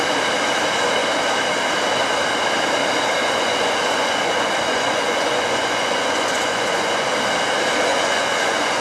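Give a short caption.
Diesel locomotive of an iron ore train passing close.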